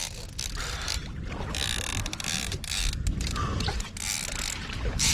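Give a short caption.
Big-game fishing reel being worked against a fish, with mechanical ratcheting and gear sounds, over the steady low rumble of the boat's engine.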